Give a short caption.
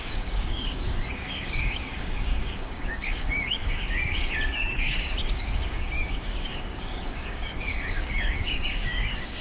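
Many small birds chirping and twittering without a break, over a low steady background rumble.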